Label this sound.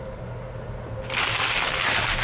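foil wrapper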